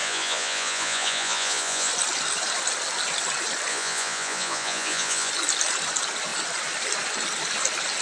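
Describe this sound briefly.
Fast river water rushing and splashing over and between boulders, right at the microphone: a steady, unbroken rushing.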